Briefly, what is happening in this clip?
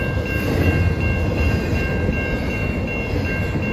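Double-stack container train's well cars rolling past.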